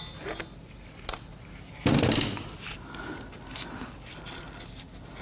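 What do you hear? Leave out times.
An aluminium engine cylinder head being handled and tipped up on a workbench: a light click.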